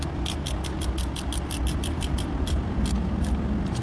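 Rapid metallic clicking of a ratchet wrench, about six to eight clicks a second, as bolts are run down snug; the clicking thins out about three and a half seconds in. A steady low hum runs underneath.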